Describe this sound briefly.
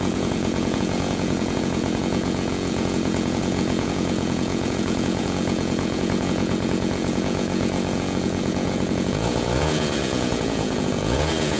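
Dolpima BK-3A two-stroke chainsaw engine running steadily with the chain not cutting.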